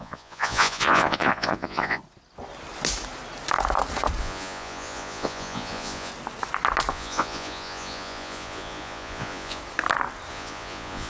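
Rocks clattering as they tumble onto other stones in a trench. After a short break, stones clack against stones one at a time as they are dropped into a wicker basket, four times, a few seconds apart.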